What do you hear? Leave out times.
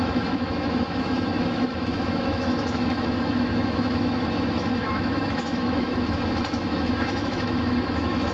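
Diesel engine of a Hino Blue Ribbon RC monocoque bus running steadily while the bus is under way, heard from inside the bus. The engine note holds an even pitch throughout.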